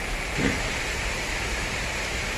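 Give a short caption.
Steady rain falling, an even hiss throughout.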